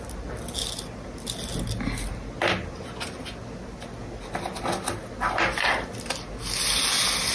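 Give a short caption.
Diamond painting drill packets and small storage containers being handled: small plastic bags rustling and tearing open, scattered sharp clicks, and two longer hissing stretches.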